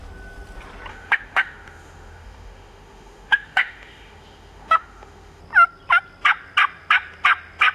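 Hen turkey yelps from a hunter's turkey call, made to call in a gobbler: two quick pairs of notes, a single note, then a steady run of about ten yelps at about three a second.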